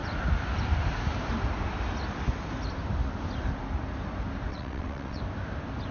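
Street traffic on a wide city road with wind buffeting the phone's microphone: a steady rush with a low rumble that rises and falls, and a few faint high chirps now and then.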